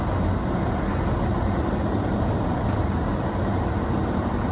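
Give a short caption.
Steady road and engine noise inside the cab of a 2016–2017 Toyota Tacoma with the 3.5 L V6, as the truck slows down from highway speed.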